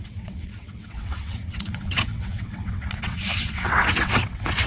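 Scattered soft clicks and brief rustling from a hand working a Ugreen silent-click wireless mouse.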